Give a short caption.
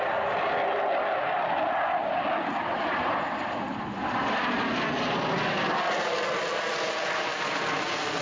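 Sukhoi T-50 (PAK FA) fighter's twin AL-41F1 turbofans at high power during a display manoeuvre: loud, continuous jet noise with a slowly wavering, sweeping tone as the aircraft moves.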